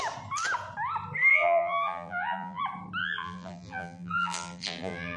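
Day-old beagle puppy, eyes not yet open, squeaking and whimpering over and over: a quick run of short cries that rise and fall in pitch, two or three a second.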